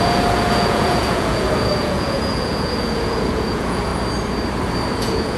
West Hollywood, Kalifornien, USA - car wash
santa monica boulevard, west hollywood; car wash, distant traffic, helicopter;